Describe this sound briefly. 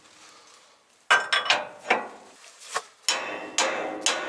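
Hammer blows on steel as a pin in the snowplow's frame mount is driven with a hammer and bar: sharp metallic strikes that ring briefly. A few scattered blows come first.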